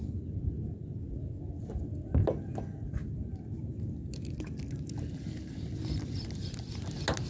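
Sharp knocks on a small boat, a quick double knock about two and a half seconds in and a single knock near the end, over a steady low rumble.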